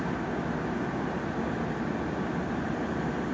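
Diesel train engine running steadily at the platform, a loud, even noise with no distinct tones or knocks.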